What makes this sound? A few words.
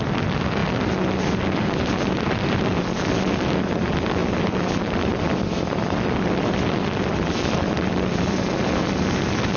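drone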